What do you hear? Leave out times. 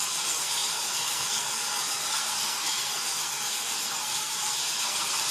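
Recorded heavy rain of a hurricane storm sound: a steady, unbroken hiss of rushing rain.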